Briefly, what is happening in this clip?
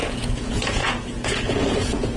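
Hard LEGO Technic plastic parts clicking and rattling as they are handled and fitted together.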